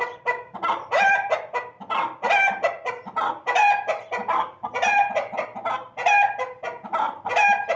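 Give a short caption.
Chickens clucking over and over in quick, even runs, broken by a few short pauses.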